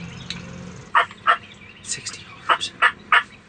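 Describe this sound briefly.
Turkey clucks and yelps.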